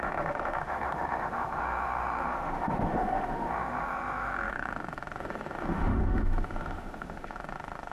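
Underwater sound picked up by a submerged camera: a steady buzzing drone whose pitch slowly wavers up and down. A knock comes about two and a half seconds in, and a loud low rumbling gush about five and a half seconds in.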